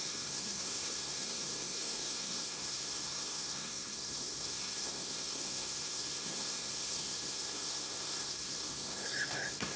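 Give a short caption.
Robotic MIG welding arc crackling and hissing steadily, a high sizzle like frying.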